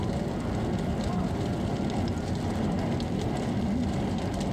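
A large wooden temple structure burning as a huge bonfire: a steady low rumble of flames with scattered crackles and pops.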